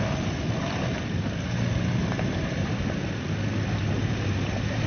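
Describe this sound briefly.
Land Rover Series III engine running under load as the four-wheel drive crawls up a rutted, muddy off-road track.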